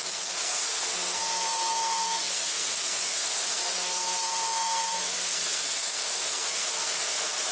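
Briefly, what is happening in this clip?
High-speed milling on a DMG MORI CMX1100V vertical machining center, a Sandvik end mill cutting a metal block under coolant spray.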